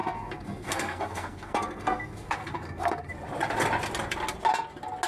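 Empty drink containers knocking and clattering irregularly, several a second with short squeaks between, as they are fed one after another into a container-deposit reverse vending machine.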